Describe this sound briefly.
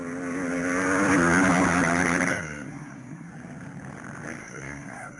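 Motocross bikes racing on the dirt track, their engine note rising and falling as they rev and shift.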